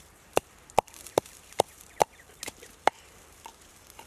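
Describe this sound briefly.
Wooden pestle pounding chilies and garlic in a wooden mortar.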